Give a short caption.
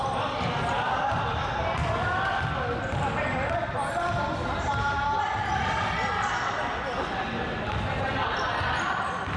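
Indoor basketball game: a ball bouncing on a hardwood court and players' voices, echoing in a large sports hall.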